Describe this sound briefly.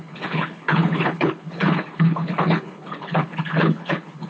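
Front-loading washing machine drum tumbling a load of laundry in water.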